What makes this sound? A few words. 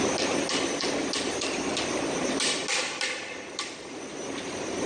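pig hooves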